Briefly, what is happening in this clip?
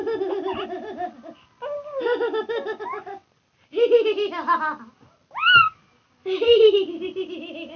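A young child laughing and giggling in about five breathless bouts.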